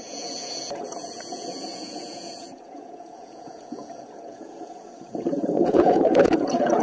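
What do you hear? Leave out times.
Scuba regulator breathing, recorded underwater: each breath is a short high hiss as air is drawn.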